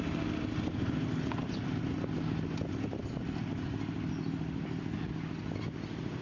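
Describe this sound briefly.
A small engine running at a steady speed.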